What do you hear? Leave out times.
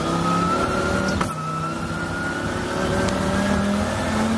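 Chrysler Oreca Viper GT3's V10 engine heard onboard at full throttle, its pitch climbing through the gears with a drop at each upshift.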